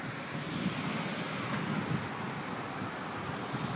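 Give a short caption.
Wind buffeting the microphone of a camera carried along on a moving bicycle, a steady rushing noise.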